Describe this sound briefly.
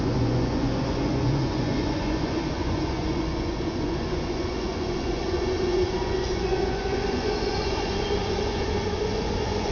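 Intercity passenger train pulling out of an underground station, its coaches rolling past with a whine that rises slowly in pitch as it picks up speed.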